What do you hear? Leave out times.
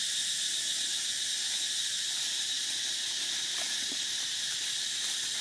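Steady chorus of forest insects, an unbroken high droning buzz, with a few faint clicks scattered through it.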